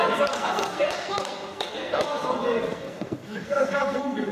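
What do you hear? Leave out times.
Several voices calling out at once, loud and overlapping.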